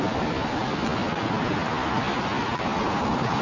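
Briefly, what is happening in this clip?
Jet engines of a British Airways widebody airliner running as it taxis past, a steady, loud rushing noise.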